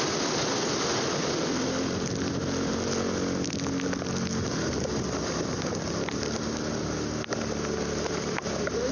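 Typhoon wind buffeting the microphone over heavy rain. A low, steady hum rises through the noise for a few seconds at a time in the middle.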